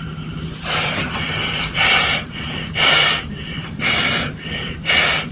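A man's heavy rhythmic breathing, about two quick breaths a second, acted as sexual panting.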